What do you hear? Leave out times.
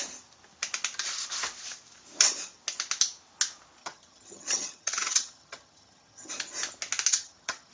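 Short bursts of rapid mechanical clicking, about a dozen, at uneven intervals, from a Honda motorcycle engine being turned over by hand with its spark plug removed.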